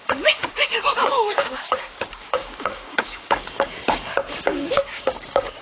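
Rapid chopping: a blade striking a wooden chopping block about three times a second, each strike sharp with a short ring.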